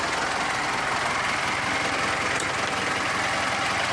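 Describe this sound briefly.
Valtra N141 tractor's 4.9-litre SISU diesel engine idling steadily.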